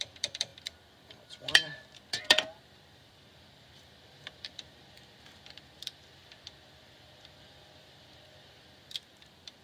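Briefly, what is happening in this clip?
Torque wrench working the brake caliper bolts: scattered light metallic clicks and rattles of the wrench and socket on the bolt heads.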